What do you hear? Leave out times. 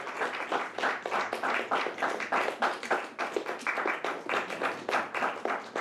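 Lecture audience applauding at the close of the course.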